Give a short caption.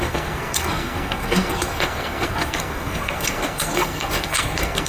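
Eating at close range: irregular crisp crunches and wet clicks of chewing green peppers and rice, with wooden chopsticks tapping and scraping the bowl.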